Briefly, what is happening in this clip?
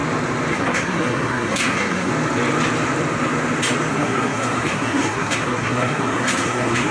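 Washing machine drain pump running and emptying water through the drain hose into a laundry sink.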